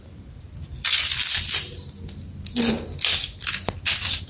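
Fresh bamboo shoot sheaths being split with a knife and torn off by hand: a long papery tear about a second in, then a few shorter rips and a sharp click near the end.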